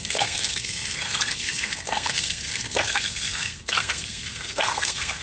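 Bare feet squelching and sloshing through soupy mud and shallow muddy water, a run of irregular wet sucks, drips and small splashes.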